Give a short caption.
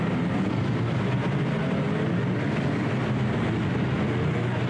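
Several demolition-derby compact cars running at once, their engines revving up and down over one another as the cars accelerate and reverse.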